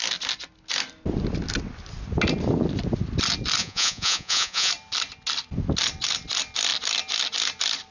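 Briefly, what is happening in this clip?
Cordless electric impact driver with an impact socket adapter, hammering on a car's wheel lug nuts to loosen them. It runs in several bursts of rapid clattering impacts, with short pauses between them.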